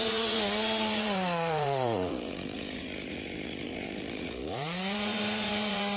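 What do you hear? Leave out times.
Stihl MS 500i fuel-injected two-stroke chainsaw at full throttle, its pitch sagging as it cuts into a log.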